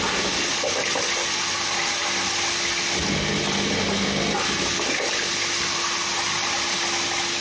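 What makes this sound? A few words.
dishwasher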